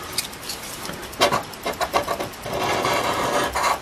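Scratch-off lottery ticket being scratched with a small hand-held scratching tool: a few separate scrapes about one and a half seconds in, then a fast run of rubbing strokes across the coating.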